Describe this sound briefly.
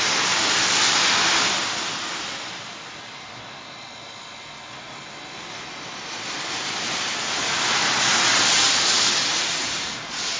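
A 140-year-old 4-4-0 steam locomotive getting under way with its cylinder cocks open, steam hissing hard.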